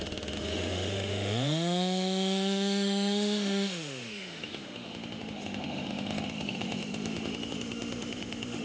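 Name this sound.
chainsaw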